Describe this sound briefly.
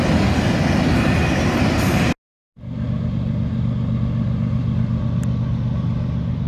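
A double-stack intermodal freight train rolling past, wheels clacking over the rails.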